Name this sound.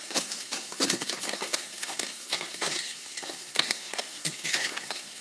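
clicks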